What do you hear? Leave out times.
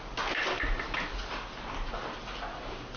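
Milking-parlour handling noise.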